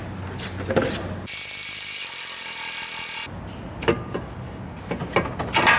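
Clicks and knocks of hand-tool work on a car's front suspension arm, with a steady hiss lasting about two seconds in the middle.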